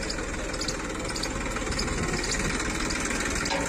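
Tractor diesel engine running steadily while it drives the hydraulic oil pump that lifts a loader bucket full of manure, its sound growing slowly louder. A brief knock comes near the end.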